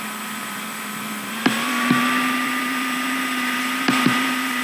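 A steady electrical hum with faint higher steady tones, broken by two pairs of short computer-mouse clicks about two and four seconds in. The hum rises slightly in pitch after the first click.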